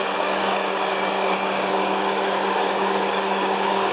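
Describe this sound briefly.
Countertop blender running at a steady speed, puréeing soaked guajillo chiles, garlic, onion and ginger with water into a chile salsa. The motor gives a constant low hum under a steady churning whir.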